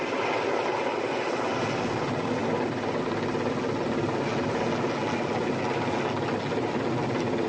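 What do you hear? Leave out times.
Heavy-lift helicopter hovering overhead: the steady drone of its rotor and turbine engines, without a break.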